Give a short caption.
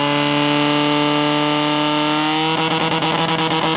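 Portable fire pump's petrol engine revving up hard and running at high speed while it pumps water to the nozzles, its pitch sagging slightly under load.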